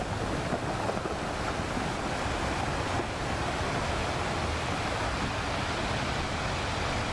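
A steady, even rush of water noise with no tone in it.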